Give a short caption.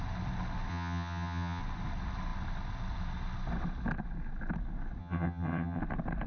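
Flexwing microlight trike's Rotax 912 engine running with a steady rush of wind on the final approach to land.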